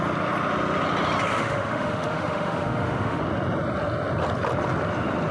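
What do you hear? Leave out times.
Steady engine and wind noise from a vehicle moving along a street.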